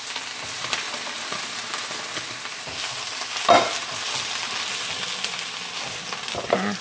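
Hot water and boiled ramen noodles poured from a pot into a plastic colander in a sink: a steady rush and splatter of draining water, with a sharp knock about three and a half seconds in.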